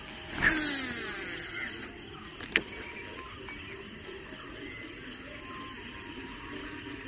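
A baitcasting reel's spool whirring as line pays out on a cast, its pitch falling as the spool slows over about a second and a half. Two sharp clicks follow, then faint steady noise while the line is reeled back in.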